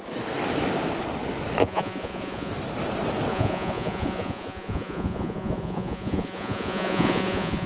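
Small surf breaking and washing up the beach in swells, with wind buffeting the microphone. There is a short sharp click about one and a half seconds in.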